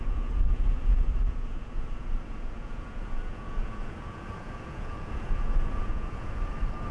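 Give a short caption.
Airbus A321neo's Pratt & Whitney geared turbofans spooling up for takeoff.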